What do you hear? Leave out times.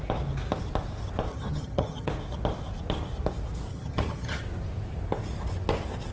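Chalk writing on a blackboard.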